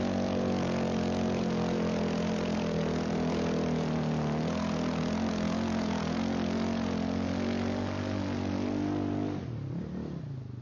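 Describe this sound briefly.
Quad bike (ATV) engine revving hard under load as it ploughs through a deep, muddy water crossing, the pitch rising and falling with the throttle, with water and mud splashing.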